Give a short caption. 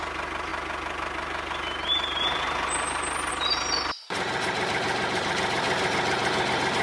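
Engine running steadily, a tractor-type engine sound for the toy tractors.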